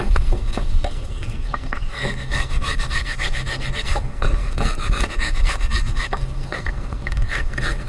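Steel chisel blade scraping along the edge of a wooden Hoffman brood-frame top bar in short, irregular strokes, paring away the rough leftovers where the wedge strip was pulled off.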